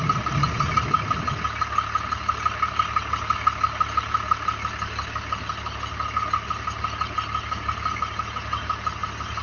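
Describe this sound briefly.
Motorhome engine idling steadily. A steady, rapidly pulsing high tone sits over the low hum throughout.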